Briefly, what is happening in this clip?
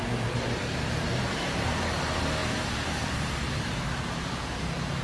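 Steady city street-traffic ambience: a low rumble of passing and idling vehicles with a shifting engine hum.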